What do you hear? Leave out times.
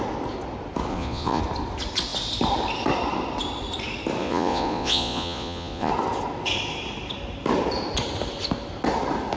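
Tennis rally on a hard court.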